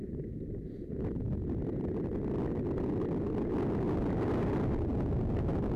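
Wind buffeting a helmet-mounted camera's microphone on a mountain-bike descent, mixed with the rattle of the bike over loose, stony dirt; it grows louder about a second in and stays strong.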